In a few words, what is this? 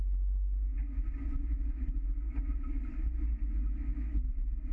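wind and water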